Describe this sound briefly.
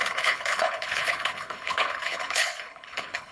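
Small plastic parts of a clear-plastic clockwork toy car's gearbox being unscrewed and handled: a dense run of rapid clicks, taps and rattles of plastic gears, casing and small screws.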